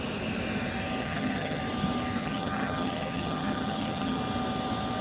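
Jet aircraft engine running, a steady noise with a steady high whine that comes in about half a second in.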